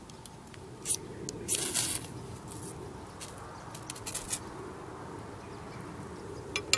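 Fire steel (ferro rod) scraped with a metal striker, throwing sparks onto a dry teasel head used as tinder: a short scrape about a second in, then a longer rasping scrape just after. A few shorter scratches follow later.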